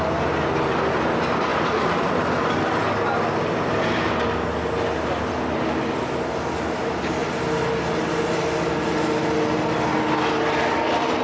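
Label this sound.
machinery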